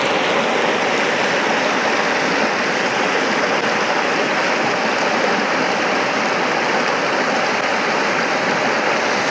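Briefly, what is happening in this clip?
Shallow mountain stream running over a stony bed, a steady rushing.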